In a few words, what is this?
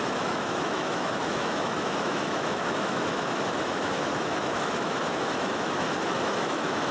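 rushing water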